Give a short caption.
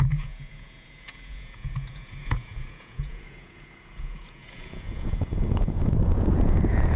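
Kart engine running hard, its pitch rising and falling, mixed with heavy wind noise on the microphone.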